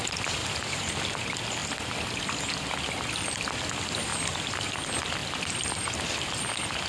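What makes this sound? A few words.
rain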